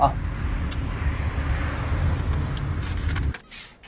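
Road and engine noise inside a moving car's cabin: a steady low rumble with a swelling whoosh around the middle, cutting off abruptly about three and a half seconds in. Near the end, one short spritz from a hand spray bottle.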